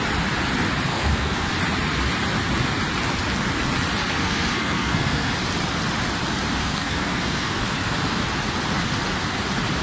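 Steady rushing of a swollen, muddy river in full flood: a continuous, even wash of turbulent water with no breaks.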